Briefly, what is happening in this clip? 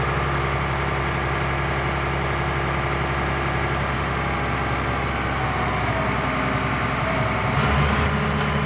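Scania G 82 M ladder truck's diesel engine running steadily while the aerial ladder is raised.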